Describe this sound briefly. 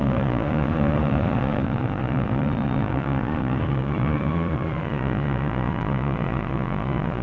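JCB 2CX backhoe loader's diesel engine running steadily at close range.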